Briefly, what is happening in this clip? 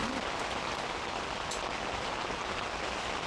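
Heavy rain pelting a tent, a dense steady hiss with a few scattered light knocks.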